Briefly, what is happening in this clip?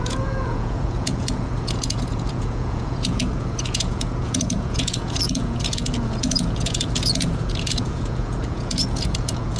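Ratchet strap being worked by hand: a run of irregular metallic clicks from the ratchet buckle and pawl, with rattling of the metal hardware, as the strap is tightened to pull a snapped wooden post back upright. A steady low hum lies underneath.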